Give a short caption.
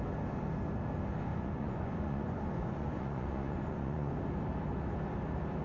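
Cabin sound of a 2011 New Flyer D60LFR articulated bus (Cummins ISL 9.8 diesel, Allison B500R transmission) cruising at freeway speed: a steady diesel drone with several held tones over tyre and road noise.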